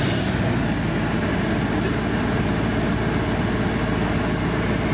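LS tractor diesel engine running steadily at full throttle during a forced (parked) DPF regeneration, the engine held at high speed to burn the soot out of the diesel particulate filter.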